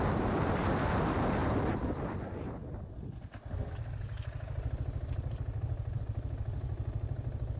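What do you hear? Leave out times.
KTM Duke motorcycle engine running at low speed.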